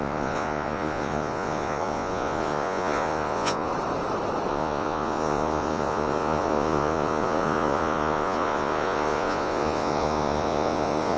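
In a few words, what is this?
surf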